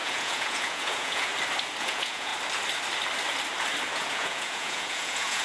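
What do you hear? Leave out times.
Hail and rain falling steadily: an even, dense patter of many small impacts on the ground.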